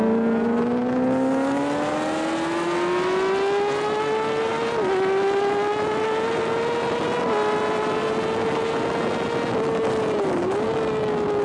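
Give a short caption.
Sport motorcycle engine at high revs on track.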